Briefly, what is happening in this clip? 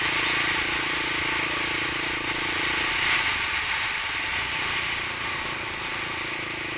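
Honda XR650L single-cylinder four-stroke engine of a three-wheeler running steadily at cruising speed, with wind and road noise.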